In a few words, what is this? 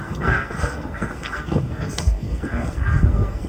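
bird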